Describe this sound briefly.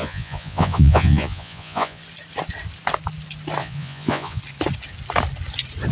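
Walking footsteps on a dry, cracked dirt track, with steady small clicks and crunches throughout, and bouts of low rumble on the microphone now and then.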